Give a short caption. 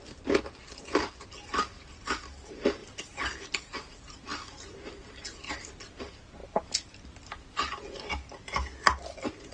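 Hard ice chunks bitten and chewed, a dense, irregular run of sharp cracks and crunches.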